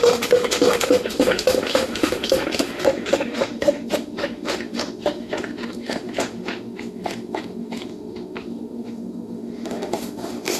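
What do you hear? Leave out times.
Liquid poured into a cup or bottle, a tone that slowly rises in pitch as it fills, with a patter of small splashy ticks.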